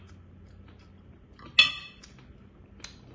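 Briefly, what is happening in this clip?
A fork clicking and clinking against a ceramic plate during a meal.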